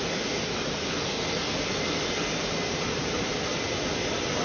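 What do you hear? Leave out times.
Steady rushing roar of air-handling and fume-extraction ventilation filling a large welding shop.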